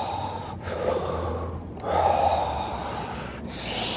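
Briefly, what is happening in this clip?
A man breathing forcefully in a steady rhythm during a breathwork exercise.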